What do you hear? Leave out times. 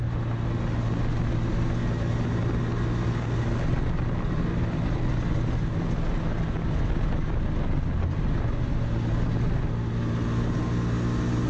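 Blade 250 quadcopter's motors and propellers humming steadily in flight, heard from its onboard camera over a rush of wind and prop wash. The pitch shifts a few times.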